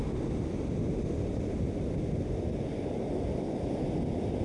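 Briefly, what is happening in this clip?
Surf breaking on a sandy beach: a steady rush of waves that swells and eases, with wind buffeting the microphone.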